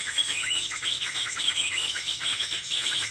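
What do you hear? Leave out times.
Dense, continuous chirping and twittering of many small birds over a steady low hum, as from a bird-lure call played through a small speaker to draw birds to lime sticks.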